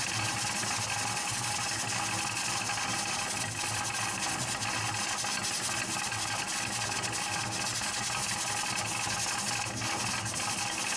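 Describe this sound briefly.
Knocks and clanks of the pressure canner being handled.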